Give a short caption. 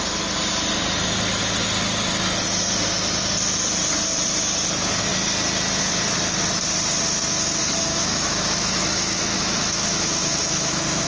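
Road line marking truck with water-based paint spraying equipment running steadily as it creeps along laying a dashed line: engine noise with the higher hum of its on-board machinery, its pitch shifting a little now and then.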